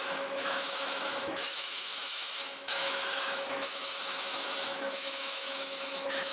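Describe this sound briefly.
Steel roof-frame joint being tack-welded.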